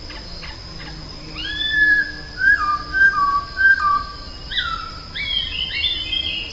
Hualong Ln., Yuchi Township, Nantou County - Birds singing
Birds singing, in the woods, dog